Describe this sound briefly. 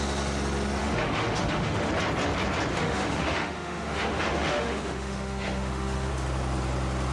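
Hyundai Robex 290LC-3 excavator's diesel engine running steadily under working load. Several rough scraping and clattering noises come from the bucket digging sand in the barge's steel hold.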